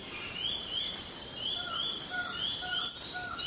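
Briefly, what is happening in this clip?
Insects keep up a steady high-pitched drone while birds call.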